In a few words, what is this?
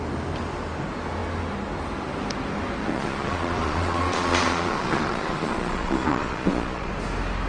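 vehicle engine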